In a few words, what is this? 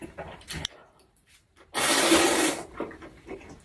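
noodle slurping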